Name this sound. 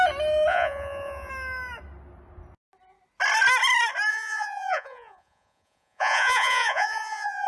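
rooster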